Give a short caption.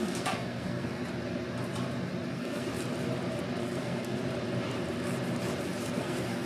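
A steady machine hum made of several low, even tones.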